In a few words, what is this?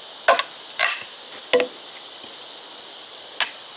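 bamboo chopping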